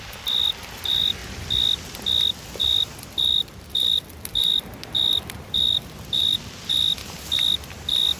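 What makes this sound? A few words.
cricket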